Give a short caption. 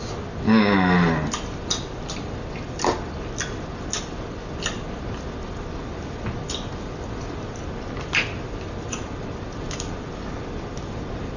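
Close-up eating sounds of a man chewing king crab meat: scattered small wet mouth clicks and smacks.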